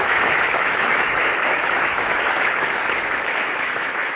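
An audience applauding, a dense steady clapping that slowly eases off toward the end.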